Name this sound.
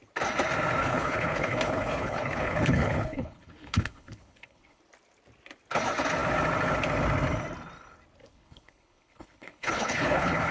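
outboard motor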